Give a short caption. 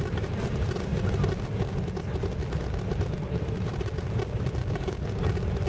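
Steady low engine and tyre rumble heard from inside the cabin of a vehicle driving on an unpaved gravel road.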